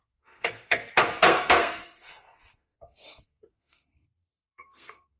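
A hammer driving bolts through the aligned bolt holes of a truck frame rail: about five quick, sharp blows of metal on metal about half a second in. After them come a few fainter knocks and clinks.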